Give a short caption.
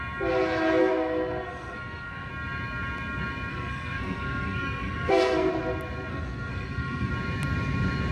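Multi-chime train horn sounding six blasts of a chord, long, short, long, long, short, long, the last four in the long-long-short-long pattern blown for a grade crossing.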